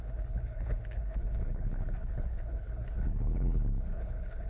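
Engines idling and creeping in slow traffic, a deep steady hum. About three and a half seconds in, one rises and falls in pitch as it is revved briefly. Scattered light ticks of raindrops hit the camera.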